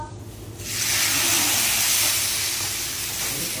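Sauce sizzling and hissing on hot grilled mutton chops, frothing up as it hits the meat. The hiss starts about a second in and dies down toward the end.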